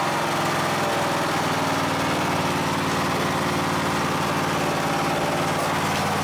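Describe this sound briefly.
Craftsman lawn tractor engine running steadily just after being started, on a test run after sitting.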